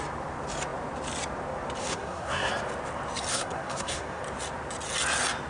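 Small putty knife scraping and spreading wet patching compound over a wooden deck stair tread, a series of short, irregular scraping strokes, louder about four and a half seconds in.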